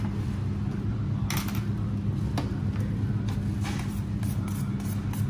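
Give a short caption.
A steady low machine hum with scattered short clicks and knocks.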